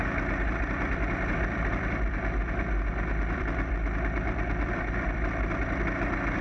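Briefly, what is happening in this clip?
Jr. dragster's single-cylinder engine idling steadily, heard close up from the car itself.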